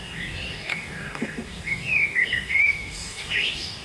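Birds singing in trees: a quick run of short chirping notes, loudest about two to three seconds in.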